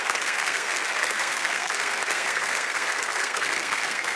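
Theatre audience applauding, a steady patter of many hands clapping.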